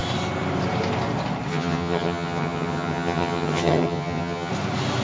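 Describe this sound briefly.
W130 wheel loader's diesel engine running under load, heard from the cab, its engine speed dropping and picking back up several times as the machine works.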